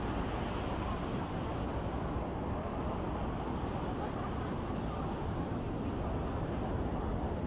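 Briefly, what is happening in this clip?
Ocean surf washing onto a sandy beach, a steady rush of noise, with wind rumbling on the microphone.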